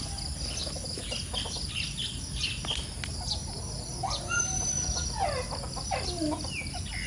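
Steady, high, pulsing drone of insects, with a string of short sweeping bird chirps in the second half.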